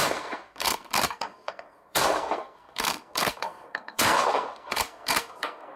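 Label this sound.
shotgun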